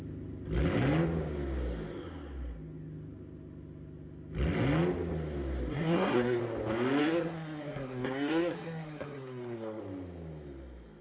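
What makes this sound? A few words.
car exhaust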